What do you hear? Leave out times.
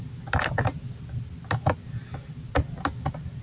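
Irregular sharp clicks of a computer mouse and keys, about fifteen in all, some in quick runs of two or three.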